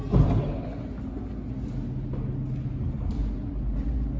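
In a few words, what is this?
room tone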